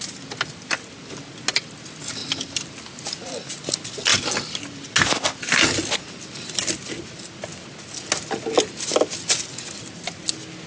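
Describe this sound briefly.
Split firewood pieces knocking and clunking against each other as they are stacked by hand into a pickup truck bed: scattered sharp knocks.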